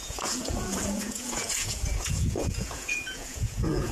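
Footsteps on a paved alley: a few irregular knocks over a low, uneven rumble, with brief bits of voices.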